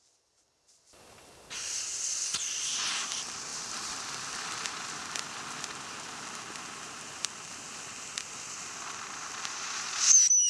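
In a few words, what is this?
firework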